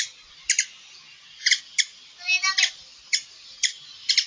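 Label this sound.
bird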